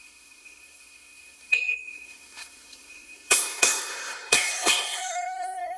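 Four pistol shots in two quick pairs, each leaving the steel targets ringing, after a single sharp ping about one and a half seconds in. A faint steady high tone runs under the start.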